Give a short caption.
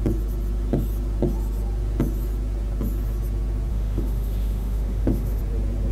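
Stylus writing on an interactive display screen: irregular taps and short scratches as equations are written by hand, over a steady low hum.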